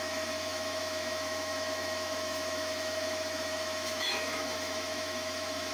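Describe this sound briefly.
Steady hum of a fan or small electric motor running.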